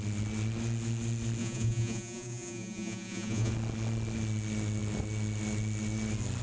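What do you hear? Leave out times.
Multirotor drone's electric motors and propellers buzzing in flight, heard up close from a camera mounted on the drone, with a constant high whine above.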